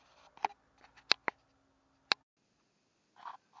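A few sharp clicks and taps, four or five in the first two seconds or so, over a faint steady hum: small objects or the camera being handled.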